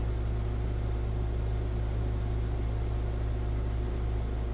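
Steady low electrical hum with an even, fan-like hiss of running room equipment; nothing starts or stops.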